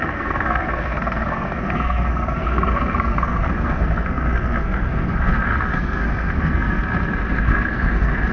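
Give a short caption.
Model railway locomotive running on the layout: a steady motor and gear whine that wavers a little in pitch, over the rumble of wheels on the track.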